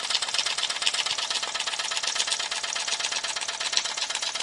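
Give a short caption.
Small spirit-fired steam donkey engine running on its own with a fast, even clatter. The owner puts its sluggish running down to too much water in the steam system.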